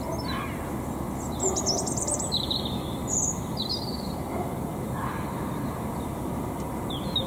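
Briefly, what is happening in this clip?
Birds singing before dawn.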